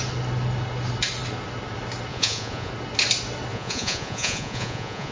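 Sharp metallic clinks and knocks as a steel bar clamp is handled and set on aluminium square tubing lying on a steel welding table, about seven separate knocks spaced a second or less apart. A low steady hum runs underneath.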